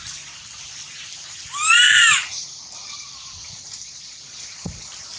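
A baby long-tailed macaque gives one loud, high-pitched cry about one and a half seconds in, rising and then falling in pitch: an infant's distress call for its mother. A few faint low knocks follow near the end.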